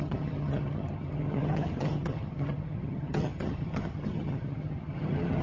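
Aerial fireworks shells bursting: a string of about eight sharp bangs in small clusters over a steady low rumble.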